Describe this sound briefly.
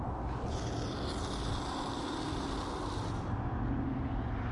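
A baitcasting reel being cranked to wind in line.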